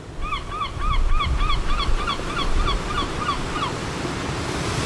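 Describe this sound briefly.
Ocean waves washing and surging.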